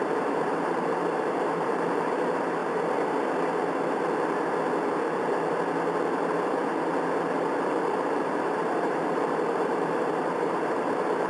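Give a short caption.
Jet airliner cabin noise in flight.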